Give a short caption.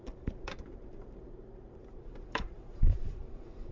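Hands handling computer cables, plastic connectors and a metal drive case: scattered light clicks and taps.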